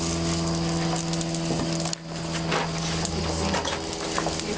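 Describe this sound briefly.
Firewood being stoked into an anagama kiln's firebox, with wood clattering and crackling at the hot stoke port. Under it runs a steady, even, engine-like drone.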